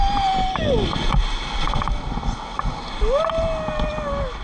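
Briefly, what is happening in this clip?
River water rushing and gurgling around an inflatable raft, with sharp knocks of paddles. A person's voice holds two long notes over it.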